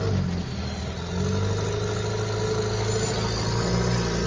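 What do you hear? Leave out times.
Rock-crawler buggy's engine revving hard under load as it claws up a near-vertical rock face.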